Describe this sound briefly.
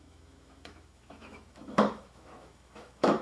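Small plastic clicks, taps and rustles of hands fitting LED reverse-light bulbs into their sockets and twisting the sockets into the light housings on the inside of a car's trunk lid.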